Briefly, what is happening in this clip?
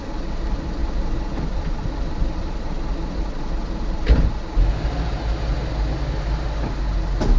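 A Subaru driving along a rough dirt track, heard from on board: a low rumble of engine and tyres, with scattered knocks and rattles over the bumps.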